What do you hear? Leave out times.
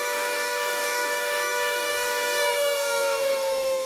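Secomak CS8 nuclear-warning siren on its weekly test, fairly loud.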